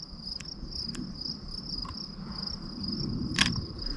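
Crickets chirping in rapid, even pulses, a steady high trill. A few faint clicks, then a sharper click near the end as a camera shutter is released.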